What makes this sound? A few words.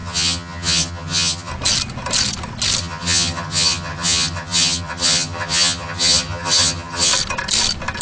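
ratchet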